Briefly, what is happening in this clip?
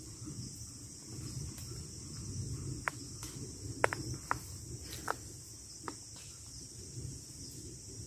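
Steady high-pitched insect chorus.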